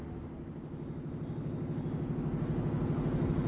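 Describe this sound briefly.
SNCF BB 22200 electric locomotive's fans and electrical equipment running: a steady low hum with several tones and a thin high whine.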